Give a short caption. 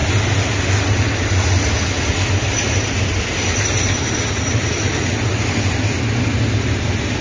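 Freight train of tank wagons rolling past close by at steady speed: a steady rumble of steel wheels on the rails.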